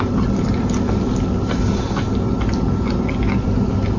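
Close-miked chewing of food: faint, scattered wet mouth clicks and small crunches over a steady low hum.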